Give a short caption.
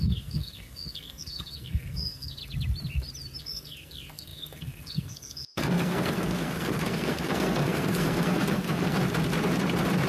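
Songbirds chirping over gusts of wind on the microphone.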